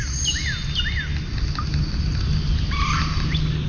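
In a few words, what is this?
bird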